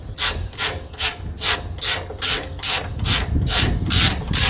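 Hand socket ratchet worked back and forth in short quick strokes on a nut, its pawl ratcheting in eleven short bursts, a little over two a second.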